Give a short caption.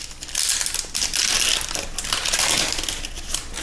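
Foil basketball card pack wrappers crinkling and being torn open by hand, in irregular bursts of crackling.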